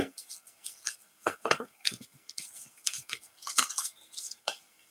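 Paper and card pieces and a liquid glue bottle being handled on a craft desk: a string of short taps, clicks and crisp paper rustles as the bottle is picked up and uncapped to start gluing.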